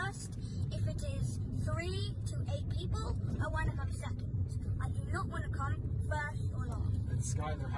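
Steady low rumble of a car on the move, heard from inside the cabin, with a child's voice talking over it.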